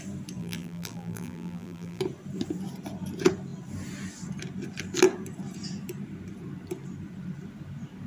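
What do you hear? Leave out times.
Scattered light clicks and taps of hard plastic as a small plastic toy and a clear plastic tub are handled and pecked at, over a steady low hum.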